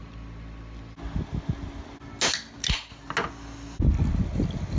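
An aluminium can of root beer snapping open with two sharp pops, then being poured into a glass jar, the soda splashing and fizzing as it fills.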